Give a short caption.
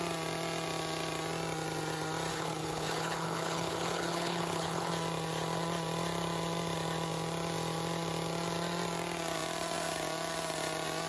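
Chainsaw engine running steadily at high revs.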